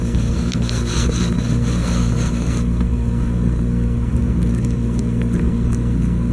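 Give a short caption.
Chihuahua gnawing on a chew bone: scattered small clicks of teeth on the chew.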